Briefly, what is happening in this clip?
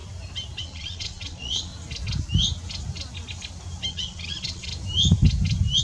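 Eurasian reed warbler singing a long, chattering run of short notes, each repeated a few times.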